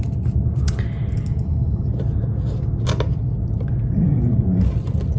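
Crinkled brown craft paper being torn and handled, a few crisp crackles and rustles over a low steady hum.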